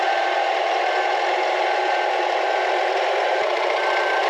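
Compact wheel loader's engine running steadily, with a short high beep repeating about every two-thirds of a second.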